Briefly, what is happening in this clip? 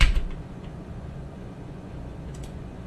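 Scattered single keystrokes on a computer keyboard.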